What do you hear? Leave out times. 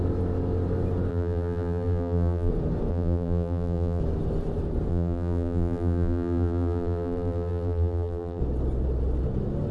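Arctic Cat Wildcat Trail 700 side-by-side's engine running under way, heard from inside the cab.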